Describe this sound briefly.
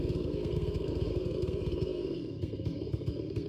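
Ported Stihl 066 chainsaw running steadily at high revs.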